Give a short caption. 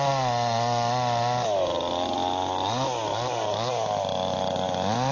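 Two-stroke petrol chainsaw cutting eucalyptus trunks. The engine note rises and falls over and over as it is throttled up and dragged down in the cut.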